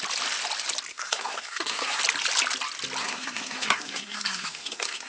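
Hands washing long beans, carrots and onions in a large aluminium basin of water: continuous splashing and sloshing with small clicks. A steady low droning tone joins for about a second and a half past the middle.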